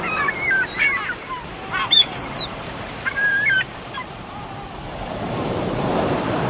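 Gulls calling in a string of short wavering cries over the first few seconds, one higher and louder than the rest, over the wash of sea waves that swells up about five seconds in.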